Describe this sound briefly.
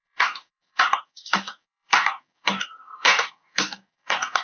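Typing on a Logitech MK345 full-size membrane keyboard: a fast run of keystrokes.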